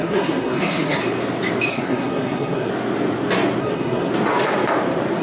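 Cutlery and dishes clinking over a steady background hum. A few short ringing clinks come about half a second in, and sharper knocks of metal on a plate come near the end.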